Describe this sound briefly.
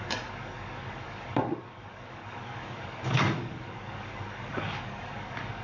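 Kitchen handling noises: clinks and knocks of crockery and utensils.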